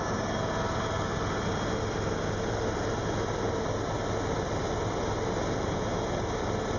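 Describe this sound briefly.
Tour helicopter in flight, heard from on board: the steady drone of its engine and rotor.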